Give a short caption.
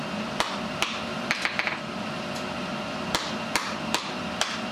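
Hand hammer striking a red-hot steel knife blade on an anvil while forging it to shape.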